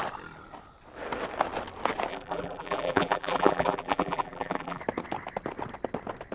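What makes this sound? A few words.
monkey, horse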